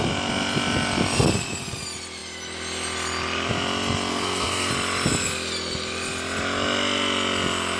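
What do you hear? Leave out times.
Petrol brush cutter running and cutting through tall grass.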